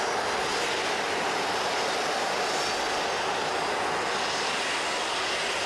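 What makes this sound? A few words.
jet engine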